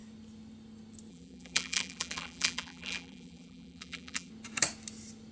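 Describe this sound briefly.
Rustling and clicking of a USB cable being handled and its plug pushed into a USB cable tester's port.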